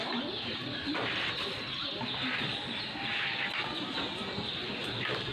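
Three sharp wooden clacks, spaced a second or more apart, of rattan arnis sticks striking each other in a sinawali drill, with a dove cooing in the background.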